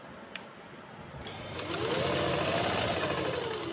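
Sewing machine stitching through satin saree fabric: it starts about one and a half seconds in, speeds up with a whine rising in pitch, then slows and falls in pitch as it comes to a stop at the end.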